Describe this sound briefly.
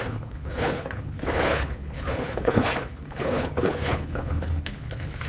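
A hand scooping and scraping loose potting soil out of a plastic flowerpot and dropping it into a plastic basin.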